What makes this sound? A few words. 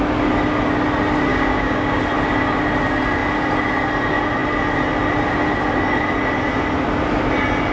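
overhead crane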